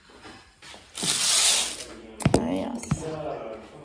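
A woman speaking briefly in the second half, after a short hiss about a second in, with two sharp knocks.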